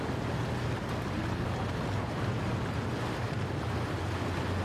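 Steady rush of fast-flowing shallow river water, splashing against an inflatable rescue raft held in the current. Wind buffets the microphone.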